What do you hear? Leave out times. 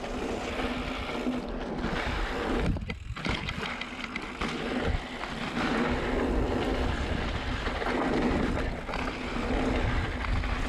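Mountain bike riding over a trail of loose rock and dirt: continuous tyre and air rush with frequent rattles and knocks from the bike on rough ground.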